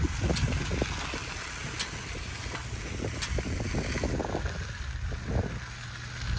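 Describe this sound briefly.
Steady low rumble of a small open vehicle rolling slowly along a paved drive, with wind noise on the microphone and a few light knocks.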